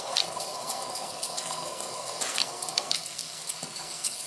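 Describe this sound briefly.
Stuart Progress oscillating steam engine running on low-pressure live steam.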